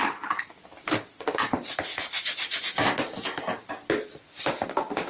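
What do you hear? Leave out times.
Hands handling small plastic figurines, slime and a balloon on a tabletop.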